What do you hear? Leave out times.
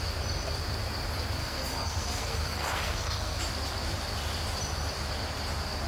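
Outdoor ambience: a steady high-pitched insect drone over a low background rumble.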